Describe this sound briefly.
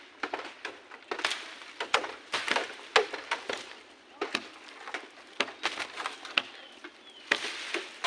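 Dry slashed bamboo and leaf litter cracking and snapping.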